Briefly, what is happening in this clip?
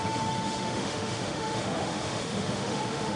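Steady drone of a boat's engines with rushing water, holding two faint steady hums.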